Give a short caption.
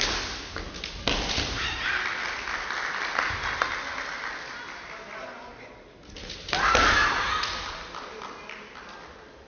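Kendo fencers shouting kiai as they attack, with sharp cracks of bamboo shinai strikes and stamping feet on the wooden floor, in several exchanges.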